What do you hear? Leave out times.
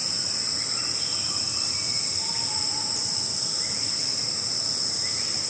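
A steady, high-pitched chorus of forest insects.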